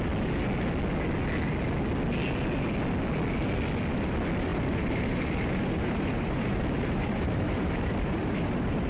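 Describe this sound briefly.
A steady, loud rumbling noise with no distinct events.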